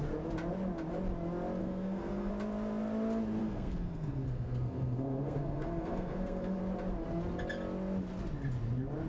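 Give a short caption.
Ex-Cup VW Lupo race car's four-cylinder engine, heard from inside the cabin, driven hard through a slalom. Its note climbs under acceleration and falls back again and again as the driver lifts and shifts, with a few deeper drops in revs.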